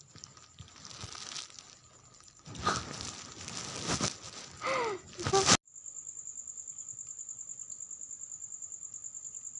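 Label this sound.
insect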